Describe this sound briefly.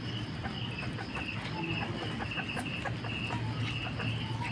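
Rabbits and a guinea pig chewing cucumber and pumpkin, heard as faint, irregular crunching clicks.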